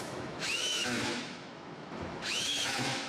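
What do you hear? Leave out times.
Cordless drill driving screws in about eight short runs, each whining up in pitch as the trigger is squeezed and dropping as it is let go: screwing soft-close door hinges onto a garage cabinet.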